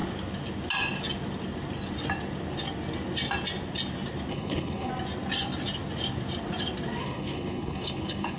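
Stainless-steel balloon whisk beating oil and powdered sugar in a glass bowl, its wires clinking faintly against the glass, with a sharper clink about half a second in and another near the end.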